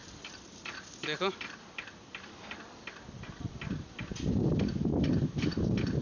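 Sharp metallic ticks and taps from steel tank-shell construction work, coming at an uneven pace. A louder low rumbling noise sets in about four seconds in.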